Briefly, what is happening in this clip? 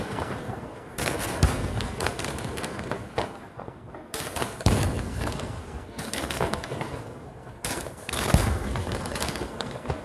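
Aerial firework shells bursting in a rapid, almost continuous barrage of bangs.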